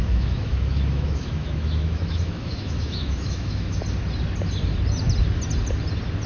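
Many birds chirping in the trees, short high calls thickest through the middle, over a steady low rumble.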